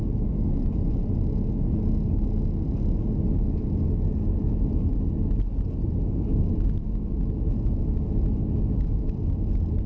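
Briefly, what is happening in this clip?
Airbus A330-300's jet engines spooling up to takeoff thrust, heard from inside the cabin.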